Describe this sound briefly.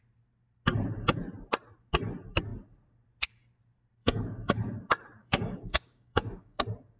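Hands patting and tapping on a wooden desktop and clapping together, in quick rhythmic groups of strikes with short pauses between the groups.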